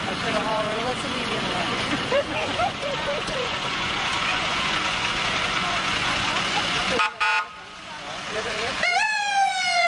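Fire truck passing amid street and crowd noise, giving a short horn blast about seven seconds in. Then its siren sounds once: a quick rise and a long falling wail, cut off sharply just before the end.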